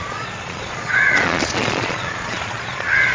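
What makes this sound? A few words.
crow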